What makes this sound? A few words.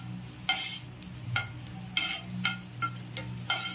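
spatula stirring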